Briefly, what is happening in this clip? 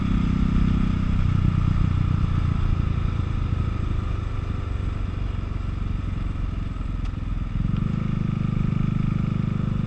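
Buell motorcycle engine running on the road, heard from the rider's seat.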